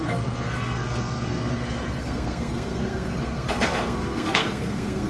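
Steady low hum of a sandwich shop's refrigerated counter, coolers and ovens, with a couple of short clatters about three and a half seconds in.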